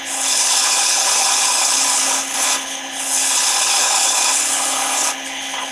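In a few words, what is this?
wood lathe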